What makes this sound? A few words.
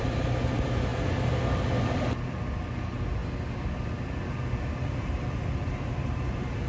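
commuter train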